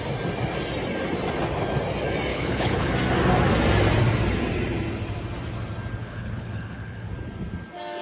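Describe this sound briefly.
GO Transit commuter train led by MP54 locomotive 662 passing at speed, with bilevel coaches behind.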